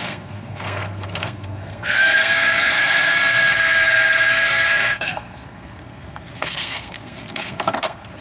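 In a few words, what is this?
power drill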